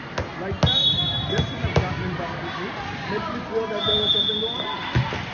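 A volleyball bounced on the hard court floor a few times and then struck for a serve near the end, with two short referee's whistle blasts, the second just before the serve, over the chatter of people in the hall.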